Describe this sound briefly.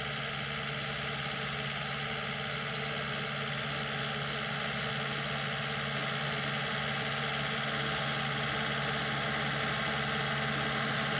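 Kubota Sunshine-series diesel tractor engine running steadily under load, its rear rotary implement turning the soil.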